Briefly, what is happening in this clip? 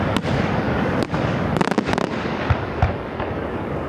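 Fireworks display: aerial shells bursting in a long series of sharp bangs, dozens of them.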